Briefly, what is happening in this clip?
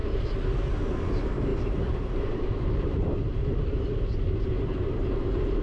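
Steady wind rumble on the action camera's microphone and road noise from a bicycle rolling along a paved bike lane, with a steady hum and scattered small clicks and rattles.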